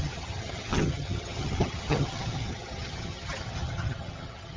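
A thump about a second in, then a few lighter knocks, as the rear door of a Hyundai Tucson ix is opened, over a steady low rumble.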